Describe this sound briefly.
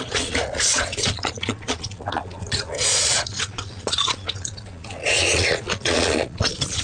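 Close-miked eating: rapid wet chewing, lip smacks and mouth clicks of someone eating spicy chicken feet and pancakes.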